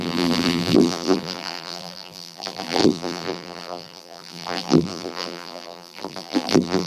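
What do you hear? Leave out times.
Small waves washing over shore rocks.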